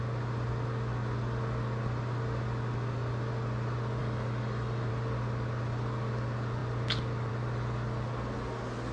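A cat gives a single short, high squeak about six and a half seconds in, over a steady low hum.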